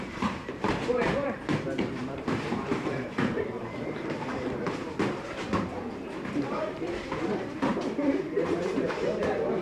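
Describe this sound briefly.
Boxing gloves landing punches on bodies and headguards during sparring, with irregular knocks and thuds and feet shuffling on the canvas mat. Voices in the gym call out over it, with a few short shouts.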